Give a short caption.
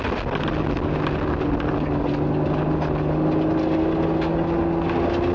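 Nissan Skyline rally car engine heard from inside the cabin under hard acceleration. It rises in pitch through each gear and drops back at each shift, several times over. Steady tyre and gravel noise with short clattering clicks runs underneath.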